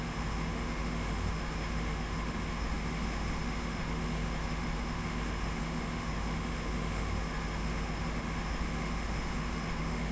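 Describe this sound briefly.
Steady low drone made of many constant tones, heaviest in the bass, its loudness pulsing unevenly.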